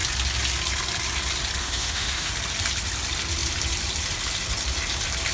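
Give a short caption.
Water gushing from the drain-plug opening of a 6-gallon RV water heater and splashing onto gravel, the pressure relief valve open. The flow eases steadily toward a trickle as the tank empties.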